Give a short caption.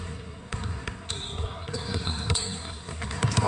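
Basketball bouncing on a hardwood gym floor, a run of short sharp thuds at an uneven pace. Voices chatter underneath.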